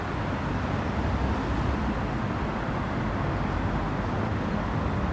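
Steady road traffic noise: a continuous rush of passing vehicles with no single event standing out.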